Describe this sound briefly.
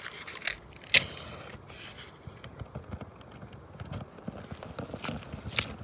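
Kindling fire catching: dry pine needles and twigs crackling with irregular small snaps as the flames take hold.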